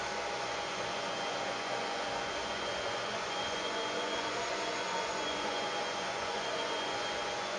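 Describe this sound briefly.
Steady whir of an electric motor, like a fan or blower, with a few faint tones in it wavering slightly in pitch.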